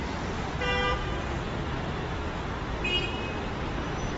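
City traffic ambience: a steady low rumble of road traffic, with a short horn toot about a second in and a brief high beep near the three-second mark.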